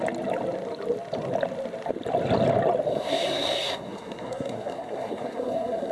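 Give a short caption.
Scuba diver breathing through a regulator underwater.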